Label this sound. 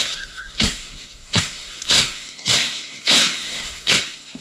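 chopping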